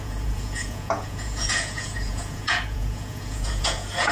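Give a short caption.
Light clinks and knocks of kitchenware as a silicone pastry brush and a ceramic bowl of beaten egg are handled: about five separate knocks.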